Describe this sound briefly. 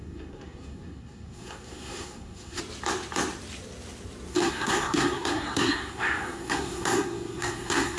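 Dry, broken eggshells crackling and clicking as a hand rummages in a plastic bag of them, with the bag crinkling.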